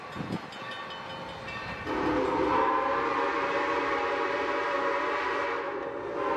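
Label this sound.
steam whistle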